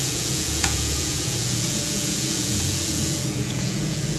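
Sliced onions sizzling steadily in hot cooking oil in a steel kadai, with one light tick about a second in.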